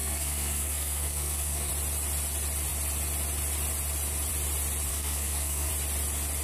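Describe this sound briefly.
Large band sawmill running steadily, a loud low hum under a steady high hiss.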